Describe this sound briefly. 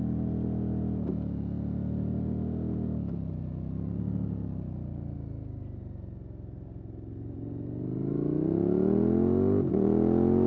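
KTM 1290 Super Adventure S's V-twin engine through an aftermarket Wings exhaust, heard from the rider's seat. The revs wind down off the throttle.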